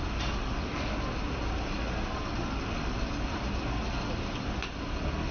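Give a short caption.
Steady low outdoor street rumble.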